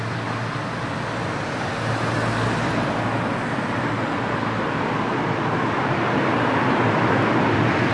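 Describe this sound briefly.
A motor vehicle, most likely a car, approaching slowly with a low engine hum and tyre noise that builds steadily.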